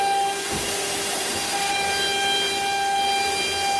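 CNC router spindle cutting a groove in an aluminium composite panel: a steady high-pitched whine over a constant hiss, its pitch shifting slightly about two seconds in.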